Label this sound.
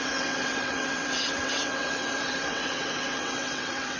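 vacuum cleaner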